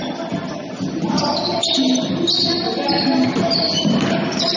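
A basketball bouncing on a gym floor during a game: a few sharp bounces, the loudest a little under two seconds in, over players' voices in the hall.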